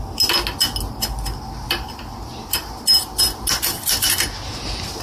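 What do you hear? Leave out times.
Irregular light clicks and ticks of a motorcycle throttle cable being pulled out through the handlebar and throttle housing.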